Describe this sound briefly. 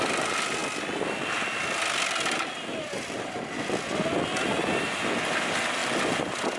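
Bandit stump grinder's engine running hard while its toothed cutter wheel grinds into a tree stump.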